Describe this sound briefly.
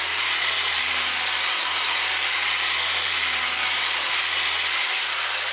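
A stationary belt sander runs with a steady high whine as a wooden case is sanded against it.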